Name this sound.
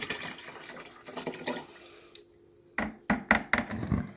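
liquid stirring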